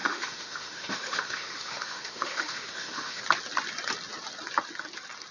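Rain falling steadily, a hiss with many separate drops ticking, fading away toward the end.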